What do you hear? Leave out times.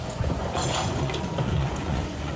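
Kobelco excavator's diesel engine running steadily under work.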